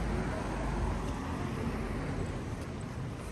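City street traffic: a motor vehicle's low engine rumble close by, easing off about a second in, over a steady roar of road noise with faint voices of passers-by.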